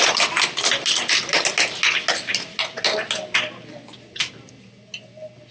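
Audience applause made of distinct individual claps, thinning out and stopping about four seconds in, with one or two last stray claps after.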